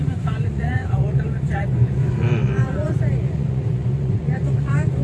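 Steady low road and engine rumble heard inside a moving car's cabin on a wet road, with voices talking over it.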